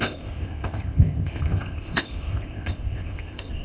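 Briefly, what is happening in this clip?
Wind rumbling on the microphone aboard a small fishing boat, with a few sharp knocks or splashes.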